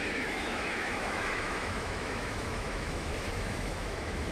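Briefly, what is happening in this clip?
A train passing at speed: a loud, steady rush of wheel and rail noise, opening with a brief tone that falls in pitch.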